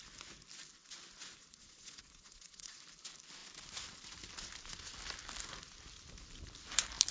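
Small kindling fire of dry twigs crackling as it catches, the crackles growing denser and louder as the flames build, with two sharp snaps near the end.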